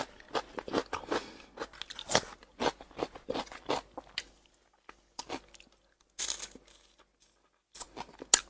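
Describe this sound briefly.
A person chewing smoked fish close to the microphone.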